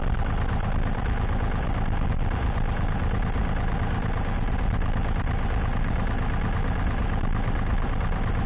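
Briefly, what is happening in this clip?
David Brown 780 Selectamatic's 2.7-litre three-cylinder diesel engine running steadily, heard close up from beside the engine block. It is working under load, pulling a plough through the field.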